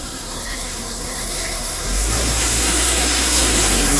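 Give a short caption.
Rosomakha ATV's engine running as it crawls through deep snow toward the microphone, a low steady drone.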